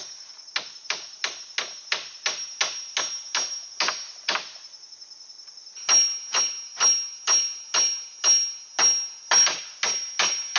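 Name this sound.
hammer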